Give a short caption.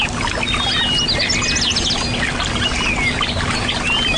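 Several small songbirds chirping and trilling rapidly, their calls overlapping without pause, over a steady rush of waterfall noise and a faint low hum. It is a birdsong therapy track played to coax caged songbirds that have gone quiet into singing again.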